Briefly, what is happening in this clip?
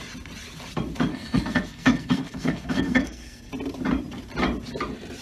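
A piece of wood rubbed firmly back and forth over a new leather sole in repeated scraping strokes: the stitching on the sole is being ironed out to close it and make it smooth and glassy.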